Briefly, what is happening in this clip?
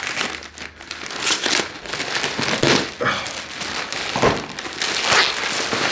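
Plastic packaging crinkled and torn open by hand.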